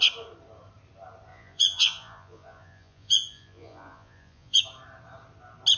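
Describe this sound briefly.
Sooty-headed bulbul fledgling begging for its parent.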